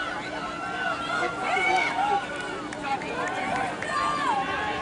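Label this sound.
starting pistol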